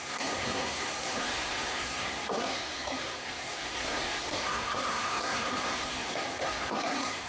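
Chicken pieces sizzling in hot oil in a metal wok while being stirred with a spatula, which scrapes and knocks against the pan several times.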